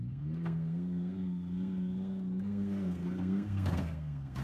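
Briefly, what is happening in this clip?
Compact pickup truck's engine revving hard as it accelerates at a dirt jump, held at high revs.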